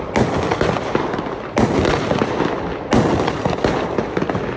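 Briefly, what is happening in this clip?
Consumer firework cake firing.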